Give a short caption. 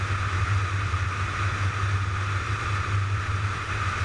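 Steady wind and road noise from a car cruising at highway speed, picked up by a car-mounted GoPro, with a constant low drone and no revving.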